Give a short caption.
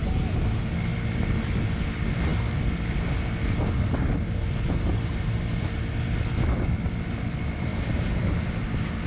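Small boat's engine running steadily at speed, with water rushing and splashing past the hull and wind buffeting the microphone.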